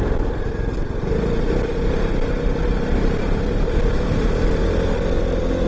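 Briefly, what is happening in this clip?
Motorcycle riding at speed: wind rushing over the microphone with the engine's hum underneath.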